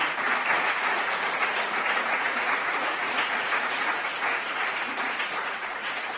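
Audience applauding after the lecture, a dense steady clapping that slowly tapers off toward the end.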